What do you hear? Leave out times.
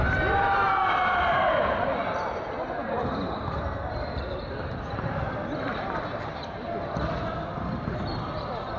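Players' voices calling and talking in a large gym hall, with sharp smacks of a volleyball being struck.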